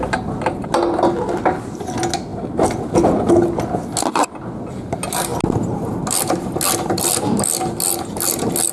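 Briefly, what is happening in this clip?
Ratchet wrench clicking as spark plugs are turned out of an air-cooled aircraft engine's cylinder heads.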